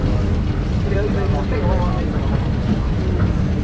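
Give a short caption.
Underground metro station ambience: a steady low rumble, with scattered footsteps and the chatter of passengers.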